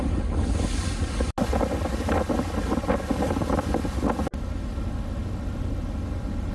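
Wind buffeting the microphone on the deck of a moving car ferry, over the rush of water along the hull. The sound cuts out for an instant twice, about one and a half and four and a half seconds in.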